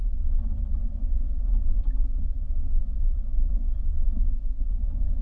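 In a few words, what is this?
car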